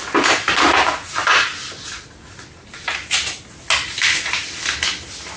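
Square sheets of paper being folded and creased by hand on a tabletop: a string of short crisp rustles and scrapes, with a brief pause a little past two seconds in.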